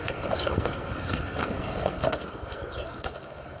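Scattered light taps and clicks from work on an asphalt-shingle roof, the sharpest a little over three seconds in.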